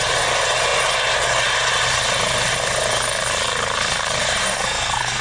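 Eurocopter EC135-family twin-turbine helicopter with a shrouded (fenestron) tail rotor, hovering just above a grass field. Its rotor and turbine run steadily, cutting in suddenly right at the start.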